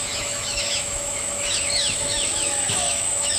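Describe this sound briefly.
Forest ambience full of birds chirping and calling.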